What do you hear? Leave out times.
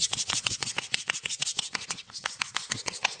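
Barber's hands working a head and neck massage.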